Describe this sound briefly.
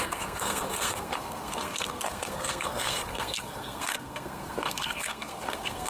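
Close-up crunching bites and chewing of a raw round green eggplant dipped in sambal, with sharp crunchy clicks scattered all through.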